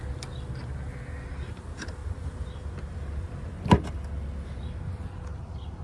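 Tesla Supercharger connector lifted out of its holster on the charging post with a short clatter, then one sharp click about three and a half seconds in as the plug is pushed home into the Tesla Model 3's charge port, over a steady low hum.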